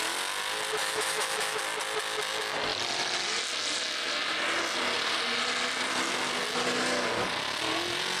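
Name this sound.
off-road vehicle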